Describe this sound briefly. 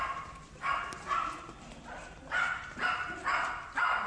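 Great Dane puppy lapping water from a steel bowl.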